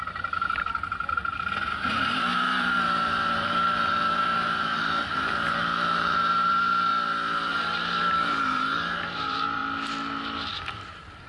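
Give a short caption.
Can-Am quad's engine revving hard under load while ploughing through deep snow. Its pitch climbs, eases off.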